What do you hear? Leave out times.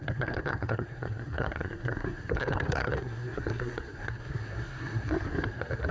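An old car driving, heard from outside the car body: a steady low engine drone with road noise, wind, and frequent short knocks and rattles.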